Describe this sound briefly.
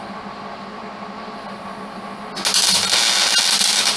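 Wire-feed (MIG) welder arc crackling steadily as a bead is run on a steel axle truss.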